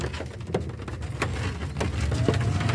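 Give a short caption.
Permobil F5 power wheelchair driving over wooden deck boards: a steady low rumble from its drive and wheels, with many clicks and knocks.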